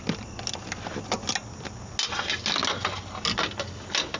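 Metal hand tools being handled, a string of irregular metallic clinks and clicks.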